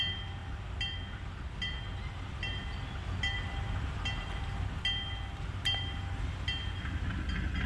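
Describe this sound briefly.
Diesel-hauled passenger train rumbling past and fading away.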